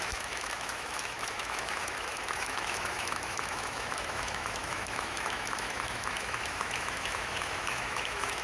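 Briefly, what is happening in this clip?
Applause.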